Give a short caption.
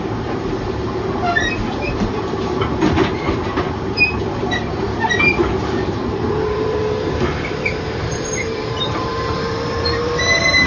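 Interior running noise of a Toei 6300-series early car.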